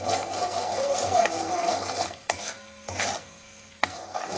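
A wooden spatula stirring and scraping melted butter and oil as they sizzle in a pan, with two sharp knocks of the spatula on the pan, about two and a half and four seconds in.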